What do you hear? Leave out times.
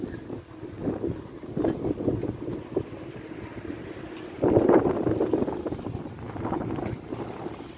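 Street traffic on a busy town street: car engines running and passing.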